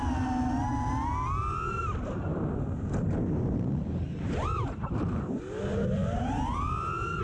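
FPV racing quadcopter's brushless motors whining, the pitch climbing and dropping with the throttle: a rise over the first two seconds that drops away, two short sharp blips about halfway, then a long climb that cuts off near the end. Under it, a steady rush of wind on the onboard camera's microphone.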